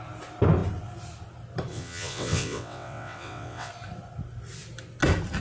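Kitchen sink tap running briefly about two seconds in, with a sharp knock near the start and another near the end.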